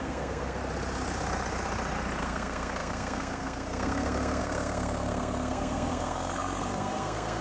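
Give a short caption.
Road traffic: several motor vehicles drive past close by, one after another. There are steady engine and tyre noise and sweeping passes.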